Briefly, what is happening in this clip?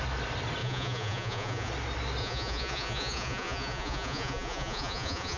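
Outdoor ambience.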